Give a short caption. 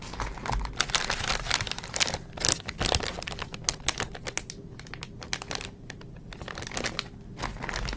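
Tissue paper and clear plastic packaging crinkling and rustling as a box is unpacked by hand.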